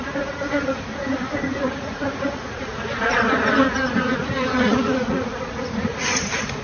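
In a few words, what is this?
honeybee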